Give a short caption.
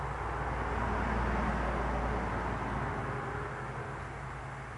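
Electric hair clipper buzzing steadily as it trims the short hair at the side of the head above the ear.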